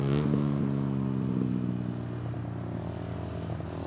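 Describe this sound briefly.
Dirt bike engines revving and riding past in several spliced clips: the pitch climbs and falls with the throttle and the passes, and the sound breaks off abruptly a few times.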